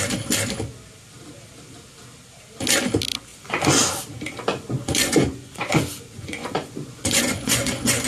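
Sewing machine stitching at a quick, even rate, stopping about half a second in; a few irregular clicks and knocks follow, and the stitching starts again near the end.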